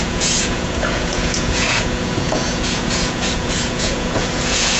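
Paint marker nib scratching across paper in a series of short, faint strokes as a tag is written.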